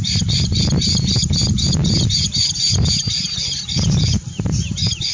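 Forster's terns calling: rapid high-pitched chattering notes, several a second, giving way near the end to a few short downward-slurred calls. A loud, uneven low rumble runs underneath.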